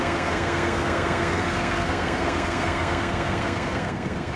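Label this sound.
machinery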